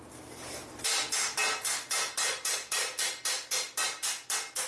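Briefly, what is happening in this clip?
Hand hammer striking a steel frying-pan blank over a metal stake. There are two single ringing blows.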